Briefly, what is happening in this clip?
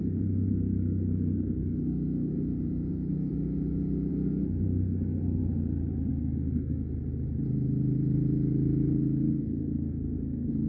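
Yamaha Ténéré 700's parallel-twin engine pulling the bike along, its note climbing under throttle and dropping back at gear changes or when the throttle is eased, several times over.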